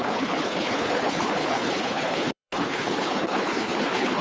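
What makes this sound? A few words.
stream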